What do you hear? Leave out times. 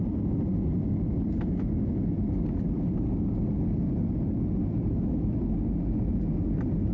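Steady cabin roar of an Airbus A321neo's Pratt & Whitney geared turbofan engines at takeoff power as the airliner rolls down the runway and lifts off.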